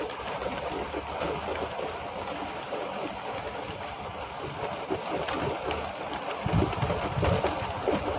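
Heavy rain pouring down steadily in a downpour, an even hiss of falling water, with a few low thumps about two thirds of the way through.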